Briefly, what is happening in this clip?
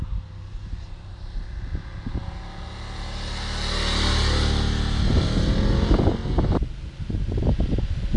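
BMW F850GS parallel-twin motorcycle engine running as the bike rides past.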